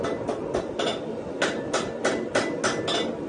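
Hand hammer striking hot steel on an anvil, straightening a freshly bent forged J hook: a run of five quick blows, a short pause about a second in, then a second run of six.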